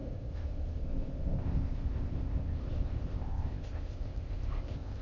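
City street noise dominated by a loud, steady low rumble, like passing traffic.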